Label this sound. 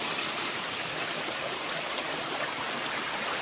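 stream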